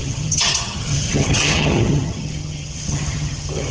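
A door in a tiled entrance hall being handled: a click, then a louder clack with a dull thud about one and a half seconds in, and a faint knock near the end.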